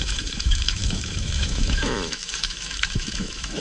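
Underwater coral reef ambience heard through a camera housing: a dense, steady crackle of many tiny clicks typical of snapping shrimp, over a low rumble of moving water.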